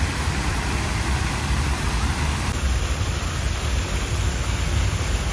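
Steady outdoor background noise: a low, flickering rumble under an even hiss, with no distinct events.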